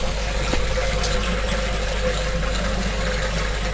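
Water running and gurgling through the perforated standpipe of an aquaponics grow bed, steady throughout, over a low hum.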